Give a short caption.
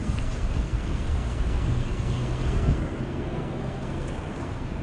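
Outdoor park ambience: a steady low rumble of road traffic.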